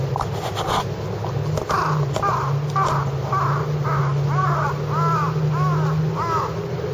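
A crow cawing: a run of about nine caws, roughly two a second, starting about two seconds in and stopping near the end. A few sharp clicks come just before the calls.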